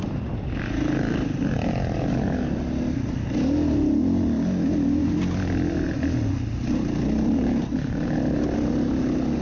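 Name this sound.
dirt bike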